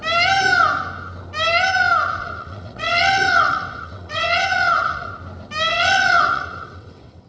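Peacock (Indian peafowl) calling five times in a row, one loud rising-then-falling wail about every second and a half.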